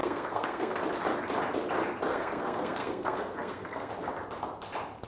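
Small audience applauding, a dense patter of many hands clapping that dies away near the end.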